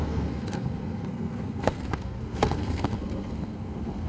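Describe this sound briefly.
Caterpillar C13 ACERT diesel of an MCI D4500CL coach, heard from inside the bus. The engine runs steadily.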